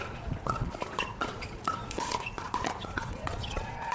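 Pickleball paddles striking the hard plastic ball: a quick, irregular run of sharp pops, about two or three a second, many with a short ring after the hit, from this court and the ones beside it.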